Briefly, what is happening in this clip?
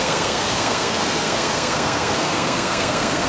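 Waterfall close by: water pouring and cascading white over rock ledges, a steady, even rush of noise that does not change.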